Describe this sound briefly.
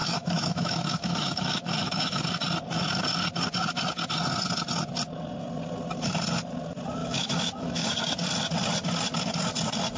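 Manrod 1218 benchtop wood lathe running with a large wooden blank spinning, a turning gouge cutting into the wood: continuous scraping of the tool on the wood over a steady motor hum.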